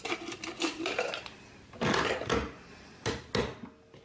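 Clinks and knocks of a cup and an espresso machine being handled. Near the end the machine's pump starts with a steady hum as it begins brewing.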